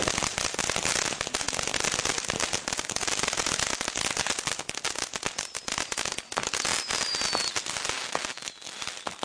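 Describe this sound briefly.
Ground firework fountain spraying sparks.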